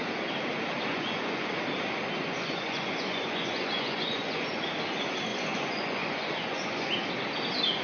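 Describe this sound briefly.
Small songbirds chirping and trilling on and off over a steady rush of running water.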